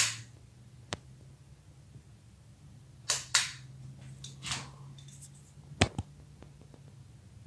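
Craftmade Copeland ceiling fan motor humming faintly and steadily, with scattered sharp clicks and brief rustles over it, the sharpest click about five and a half seconds in.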